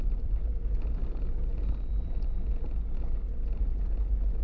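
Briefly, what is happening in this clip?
Vehicle driving along a rough back road: a steady, loud low rumble of engine and road noise.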